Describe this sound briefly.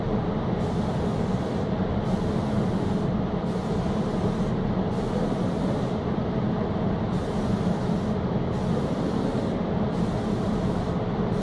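Automatic reciprocating spray gun spraying PU finish.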